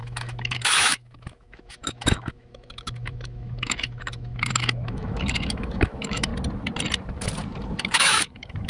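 Steel bolts, washers and a socket clinking and scraping against the aluminium halves of a Subaru EJ25 engine block as the case bolts are fitted, with short bursts of a cordless drill near the end spinning the bolts in on a long socket extension.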